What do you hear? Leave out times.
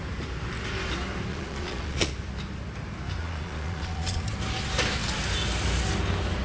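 Steady low rumble of background noise.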